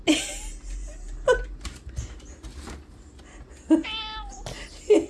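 Domestic cat meowing: one meow about three and a half seconds in, then three quick short chirping meows near the end. The owner takes the calls for asking for food and treats.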